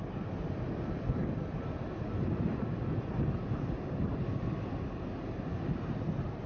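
Wind buffeting the microphone in a steady, gusty low rumble, over the low drone of a container ship moving past on the water.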